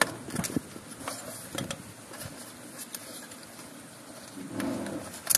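Scattered small clicks, taps and scrapes of hands working a cast iron sealing ring over a plastic sleeve onto a tractor transmission's input shaft, with a sharper double click near the end.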